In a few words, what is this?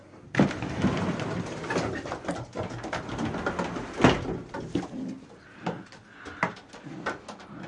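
pigeon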